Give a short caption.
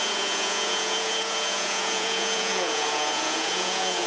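Dirt Devil ReAction D2 bagless upright vacuum cleaner running steadily on carpet, its motor note shifting slightly in pitch now and then as it works.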